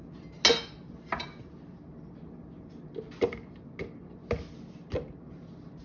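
Chunks of pineapple dropped into a blender cup one at a time, making a series of short, separate knocks spaced irregularly, the first one the loudest.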